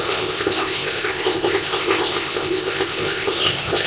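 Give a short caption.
Water running steadily from a wall-mounted tap into a ceramic wash basin, splashing into the shallow pool over the drain, with a faint tone that slowly falls in pitch.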